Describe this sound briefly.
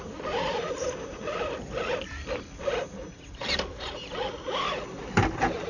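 Radio-controlled scale rock crawler's electric motor and geared drivetrain whining in short throttle bursts, rising and falling in pitch as it climbs steep rock.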